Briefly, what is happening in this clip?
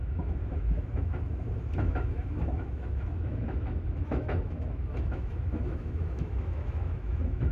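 Electric train running, heard from inside its front deck.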